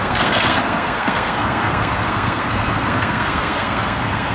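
Steady traffic noise from cars passing on a busy road, with wind on the microphone and a brief hiss about half a second in.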